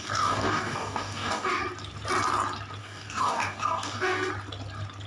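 A spoon stirring thick, creamy beef karahi gravy in a metal pan, giving wet sloshing and squelching in irregular strokes about once a second. A steady low hum runs underneath.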